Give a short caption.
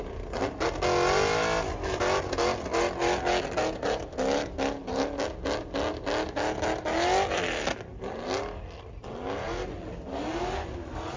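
Chevrolet Corvette's V8 revving hard in a burnout and doughnuts, its rear tyres spinning on the asphalt.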